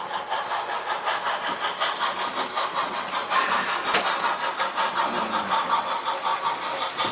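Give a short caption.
Sound-equipped HO-scale model steam locomotive running, with a steady rapid chuff from its sound decoder.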